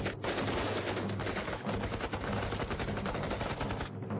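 Gunfire in a night gun battle: many rapid, overlapping shots that stop shortly before the end.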